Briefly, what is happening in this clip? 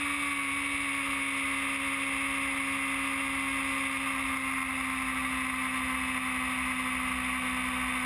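2008 Yamaha R1's inline-four engine running at road speed, with heavy wind rush over the bike-mounted camera.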